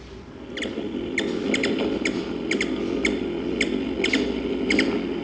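Recorded calls of a ruby-throated hummingbird played through a small handheld speaker held to a microphone. They come as a string of short, high chips, some in quick pairs, irregularly one or two a second. Under them is a steady low hiss from the playback that starts about a second in.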